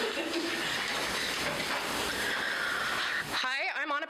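Audience applause filling the hall, a steady loud clatter that cuts off suddenly about three and a half seconds in.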